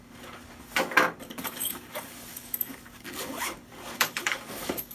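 Zipper on a fabric tool bag being pulled open in several short rasping runs. The first comes about a second in, and more follow from about three seconds on.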